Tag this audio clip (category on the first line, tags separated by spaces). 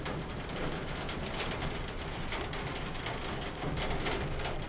Soundscapes > Indoors
ambience inside rain room roomtone weather